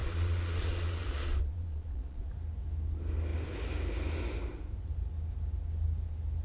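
A person breathing slowly and audibly: two long, breathy breaths about three seconds apart, over a low steady hum.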